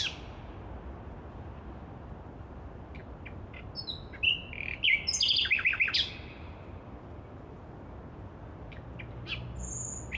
Berlin, Luisengärten - Kreuzberg nightingale
Berlin Kreuzberg, Luisengärten, nightingale. did not expect one here. this little gras land (former berlin wall area) will probably disappear soon because of a housing project.
Berlin, Germany, 15 May 2011, ~01:00